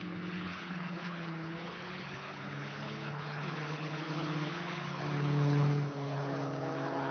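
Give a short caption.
Racing car engines at high revs passing the track edge. Their pitch rises and falls with gear changes.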